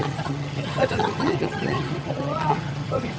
Marseille, Frankreich - Marseille, near Quai Marcel Pagnol - Baignade interdite
Marseille, near Quai Marcel Pagnol - Baignade interdite.
[Hi-MD-recorder Sony MZ-NH900, Beyerdynamic MCE 82]